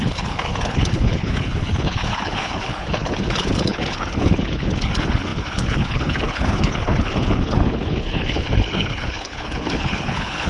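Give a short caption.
Mountain bike descending a dry dirt singletrack: tyres rumbling over the loose surface with frequent short clicks and rattles from the bike, and wind buffeting the microphone.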